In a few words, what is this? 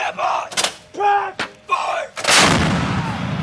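howitzer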